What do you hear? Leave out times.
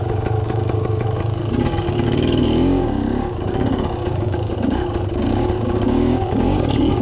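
Beta enduro dirt bike engine running close by, the throttle rising and falling unevenly as it works at low speed.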